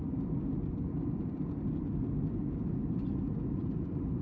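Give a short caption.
Jet airliner cabin noise in flight: a loud, steady drone of engines and rushing air.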